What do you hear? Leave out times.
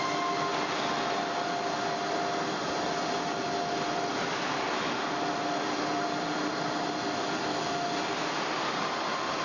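Steel pipe mill machinery running: a loud, steady hiss with several steady humming tones.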